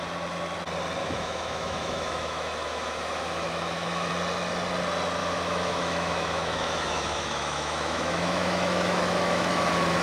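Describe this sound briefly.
Kubota M6040SU farm tractor's diesel engine running steadily under load, pulling a Maschio rotary tiller through flooded paddy mud.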